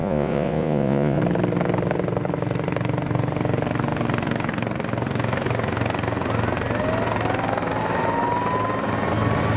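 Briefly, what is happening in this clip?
Bell 412 twin-turbine helicopter running steadily as it flies overhead carrying its water bucket.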